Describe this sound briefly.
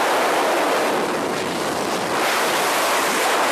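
Loud rushing wind of wingsuit freefall buffeting a body-mounted camera's microphone.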